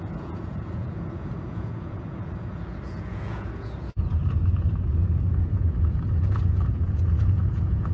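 Road noise of a moving car, heard as a steady rumble. About four seconds in it cuts to a louder, deeper rumble with small knocks and rattles, as the car runs along a rough road.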